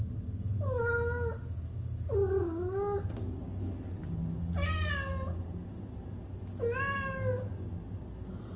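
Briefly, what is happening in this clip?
Siamese cat meowing repeatedly.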